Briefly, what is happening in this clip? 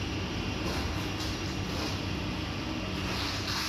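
Steady whirring hum of a CNC turning lathe and the surrounding workshop machinery running.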